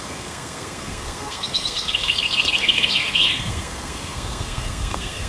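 A songbird singing faintly, a fast run of repeated chirping notes lasting about two seconds, starting about one and a half seconds in, over quiet outdoor background noise.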